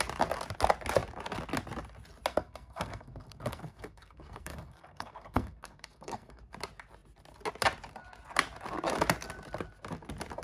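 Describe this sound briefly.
Inflated latex modeling balloons being twisted and wrapped around each other by hand.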